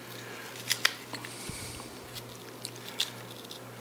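Raw onion chunks being pulled apart into layers by hand on a wooden cutting board: faint crisp snaps and squeaks, the sharpest about a second in and again past three seconds, over a steady low hum.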